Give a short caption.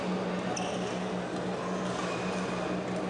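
Badminton hall ambience: a steady low hum under a murmur of voices, with scattered sharp clicks of rackets striking shuttlecocks on the courts.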